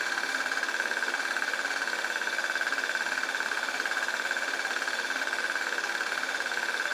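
Film projector running steadily, its mechanism giving a fast, even clatter.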